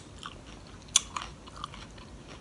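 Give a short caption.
A mouthful of food chewed close to the microphone.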